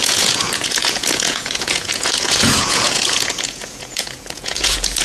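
Thin clear plastic bag crinkling and crackling irregularly as fingers pinch and work at its top edge to get it to close or open.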